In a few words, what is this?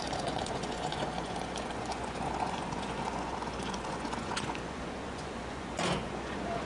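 water pouring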